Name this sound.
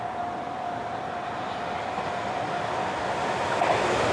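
train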